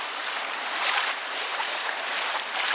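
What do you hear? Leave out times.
Water lapping against a surface with rain falling: a steady hiss of water broken by irregular small splashing laps.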